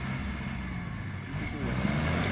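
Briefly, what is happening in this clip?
Off-road 4x4's engine revving hard under load as it charges through swamp mud.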